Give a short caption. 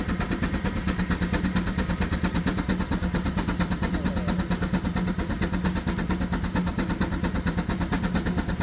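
Frick Eclipse steam traction engine running steadily under load, belted to a dyno.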